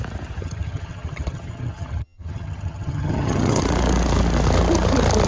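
Motorcycle being ridden along a road, its engine and road noise rumbling. The sound drops out briefly about two seconds in, then comes back as a louder, steadier low rumble.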